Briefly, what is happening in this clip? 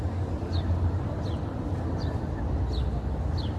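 Outdoor ambience: a steady low rumble of wind or distant traffic.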